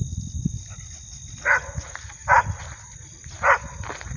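A dog barking four times, short single barks about a second apart.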